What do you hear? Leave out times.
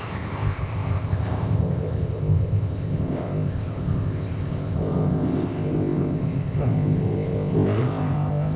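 Lada Niva 4x4 engines revving hard as the cars drive through deep mud.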